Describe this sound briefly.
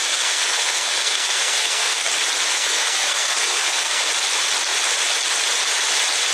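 Steady rain falling, a continuous even hiss.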